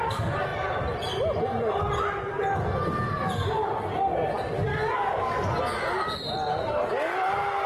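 Basketball game on a hardwood court: the ball bouncing on the floor and sneakers squeaking in many short, rising-and-falling squeals, one long squeal near the end, over a steady murmur of crowd voices.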